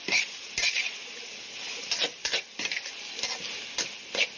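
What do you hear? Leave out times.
Green chafer beetles frying in a metal pan.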